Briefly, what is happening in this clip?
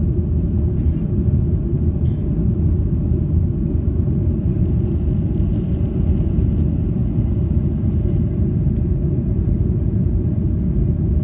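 Steady low rumble of jet engines and rushing air heard inside an airliner's cabin during the climb after takeoff.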